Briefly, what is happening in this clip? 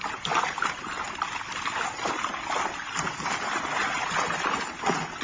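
Continuous irregular splashing and sloshing of a dense catch of live fish thrashing in a seine net in shallow water as they are handled and scooped out by hand.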